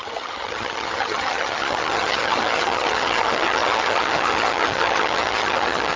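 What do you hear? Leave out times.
Steady splashing of water from pool fountain jets and a bubbler.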